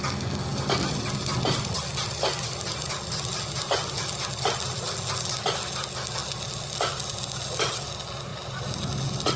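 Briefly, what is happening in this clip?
Electric arc welding crackling steadily over a low machine hum.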